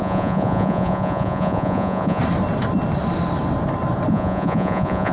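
Golf cart driving along a paved lane: a steady rumble with a faint high whine, and a few sharp knocks and rattles in the middle of the ride.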